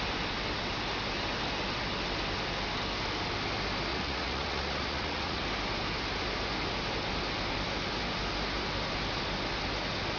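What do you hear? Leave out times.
Steady, unchanging hiss with a low hum underneath and no distinct events.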